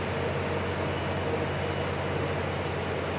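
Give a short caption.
Towboat's diesel engines running in a steady low drone as it pushes its barges by, with the rush of its wash and a steady high-pitched hiss over the top.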